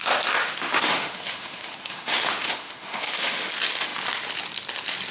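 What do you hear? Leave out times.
Plastic courier mailer bag crinkling and rustling as it is cut open and pulled apart to get a bubble-wrapped package out.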